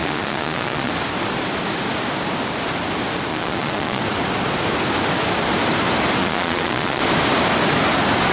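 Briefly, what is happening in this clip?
Trümmelbach Falls, glacial meltwater plunging and rushing through a narrow rock gorge inside the mountain.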